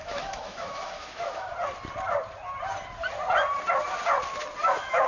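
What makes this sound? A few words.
dog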